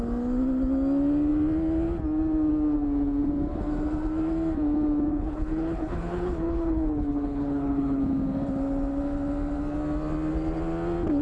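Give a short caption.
BMW S1000RR inline-four engine heard from the rider's seat, running through an Akrapovic exhaust. Its note rises and falls smoothly with the throttle through a run of bends.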